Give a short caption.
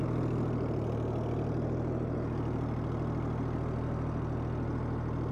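Tractor engine working hard while the tractor is stuck in deep mud, its rear wheel spinning and churning.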